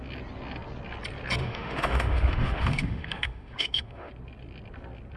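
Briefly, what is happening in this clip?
Inside a moving cable car cabin: steady running and wind noise with scattered small clicks and rattles.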